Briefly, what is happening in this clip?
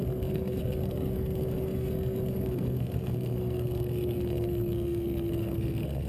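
Porsche 997 GT3's naturally aspirated flat-six engine at high revs in top gear, heard from inside the cabin with road and wind noise.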